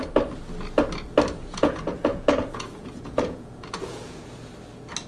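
Hard plastic parts of a Caliburn spring blaster clicking and knocking against each other, about ten sharp clacks in quick irregular succession, as the plunger rod assembly is handled and fitted into the plunger tube. A few fainter clicks follow near the end.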